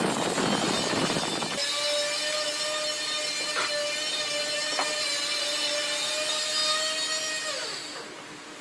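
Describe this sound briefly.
Woodworking power tool's motor running with a steady whine after a burst of cutting noise.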